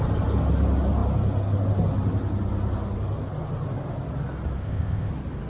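Canal express boat's engine running with a steady low hum over the rush of its churning wake, slowly getting quieter as the boat moves away.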